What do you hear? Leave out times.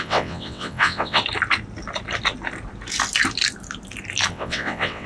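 Close-miked chewing and wet mouth smacks of a person eating soft steamed dumplings: a dense, irregular run of short smacks and clicks.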